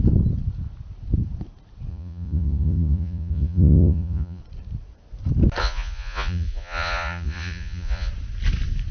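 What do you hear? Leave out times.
Footsteps crunching on a dry dirt path at walking pace, with wind buffeting the microphone in uneven low gusts.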